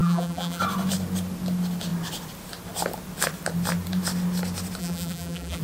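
Pencil scratching on paper in many short, quick strokes, faint, over a steady low hum.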